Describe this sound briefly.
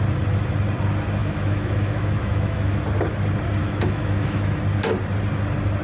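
A steady low hum with a few sharp metallic clicks and knocks from hand tools working at the open cylinder head of a diesel engine.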